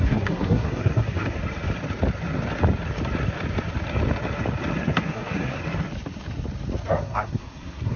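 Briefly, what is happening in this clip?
Dog sled running over a packed snow trail behind a husky team: a steady scraping, rumbling hiss from the runners, with wind on the microphone.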